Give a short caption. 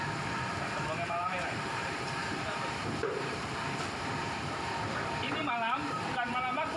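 Steady, loud machine-like noise with a few faint steady tones.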